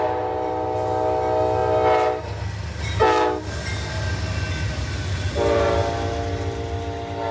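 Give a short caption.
Amtrak GE P42DC diesel locomotive's multi-chime air horn sounding a series of long blasts with short blips between them, the warning for the grade crossings as the train approaches. The last blast drops in pitch as the locomotive goes by. The diesel rumble grows under the horn, and the passenger cars follow with a clickety-clack of wheels on the rail joints.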